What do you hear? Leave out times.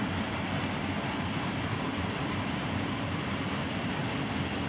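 Freight train of pear-shaped cement hopper wagons rolling past, a loud, steady noise of wheels on rails that goes on without a break.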